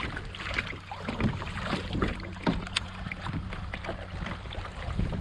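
Kayak paddle strokes, the blades dipping and splashing in the water several times, over wind rumbling on the microphone.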